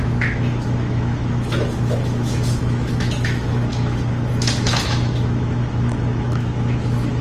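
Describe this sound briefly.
Casablanca Lady Delta ceiling fan running, with a steady low motor hum and scattered sharp clicks at irregular moments.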